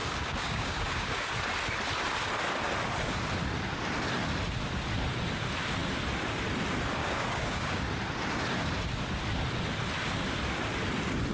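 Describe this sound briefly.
Sea rushing and splashing along the hull of a yacht under sail, with wind buffeting the microphone; a steady wash that swells and eases with the waves.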